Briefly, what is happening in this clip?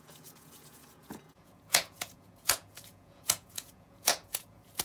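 Hands squeezing and kneading raw ground meat mixed with chopped onion in a glass bowl: a dense run of small wet clicks in the first part, sparser after.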